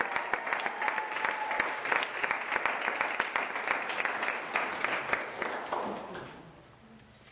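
Audience applauding, dense and steady, then dying away about six seconds in.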